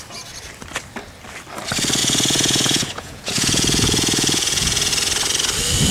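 Traxxas Revo 3.3's small nitro engine being cranked over by its starter to get it going: a fast, even mechanical pulsing with a high whir, in two bursts of about a second with a short pause between. A rougher, louder sound follows near the end.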